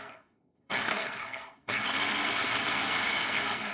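Electric food processor pulsed three times, its motor whirring and the blade chopping tomatoes and peppers. The first burst winds down in the first half second, a second runs about a second, and a longer third run starts near two seconds in and winds down at the end.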